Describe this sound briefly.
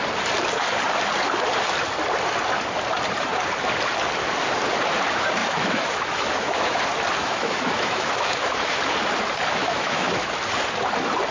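Lake water gently lapping and trickling against a small boat's hull, a steady wash with small splashes here and there.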